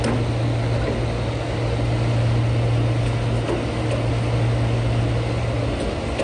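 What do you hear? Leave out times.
Light metal taps and clicks in a few short clusters as a shaft key is tapped into the keyway of a blower pulley, over a steady low machine hum.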